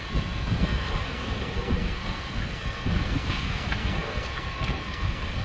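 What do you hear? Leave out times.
Steady low mechanical rumble with wind gusting across the microphone, and a faint thin steady whine running above it.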